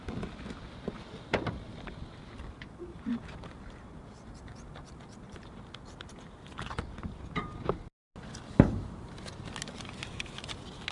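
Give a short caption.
Handling sounds of Eternabond sealing tape being laid, cut and pressed down on a van's metal roof.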